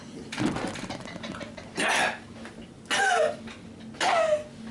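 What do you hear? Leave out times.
Several short, loud vocal cries from someone burning from a whole jalapeno.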